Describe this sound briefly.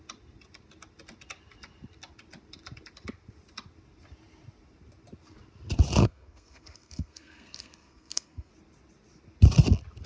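Irregular light clicks.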